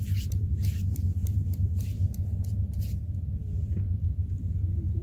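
Steady low rumble, with faint clicks and rustling in the first three seconds.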